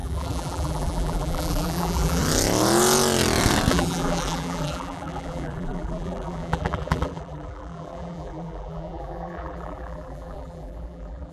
Soundscapes > Other
Wildcards Drag Race 2025 AUDIX D6, DPA 4055 Kick-Drum Microphone AND Audix TM1 (Measurement Microphone) [Kick Drum] | ----------------------------- | | Mic 1 Mic 2 (Close, punch) (Close, punch) | | ------- SUMMEERITUD --------- | Main Bass Track (Close Mics) | Low-cut filter ~20 Hz | Phase check / flip if needed | | +-----------------------+ | | Measurement Mic | (Room/Sub capture) | Level 5–15% | Low-pass filter ~120 Hz | EQ cut >120 Hz | Phase align | | | +-----> SUM to Bass Submix | Optional compression | Output / Mix
Drag, Wildcards